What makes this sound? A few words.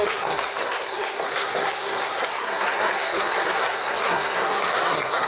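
applause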